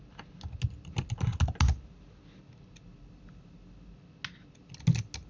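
Typing on a computer keyboard: a quick run of key clicks ending in a louder keystroke a little under two seconds in, then a pause and a few more clicks near the end.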